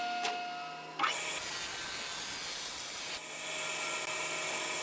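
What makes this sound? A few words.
thickness planer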